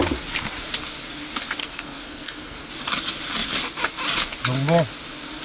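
German wasps (Vespula germanica) buzzing steadily around their disturbed nest. Crackling of foil-faced roof insulation being handled, heaviest from about three to four and a half seconds in.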